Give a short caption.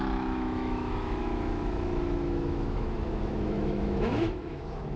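Mercedes E55 AMG's supercharged V8 pulling hard under full throttle, heard from inside the cabin. Engine pitch climbs steadily and drops at each shift.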